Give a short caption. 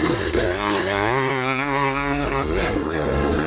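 Vintage racing motorcycle engine revving hard, its pitch rising and falling again and again as the throttle opens and closes.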